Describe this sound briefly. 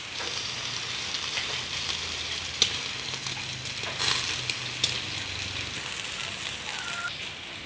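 Pork and chicken thighs sizzling on a wire grill rack over charcoal: a steady hiss, broken by a few sharp clicks.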